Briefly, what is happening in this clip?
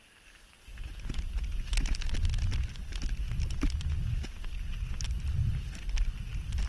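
Wind buffeting the microphone of a camera riding along on a mountain bike going downhill on a gravel track, with sharp clicks and rattles from the tyres and bike over the stones.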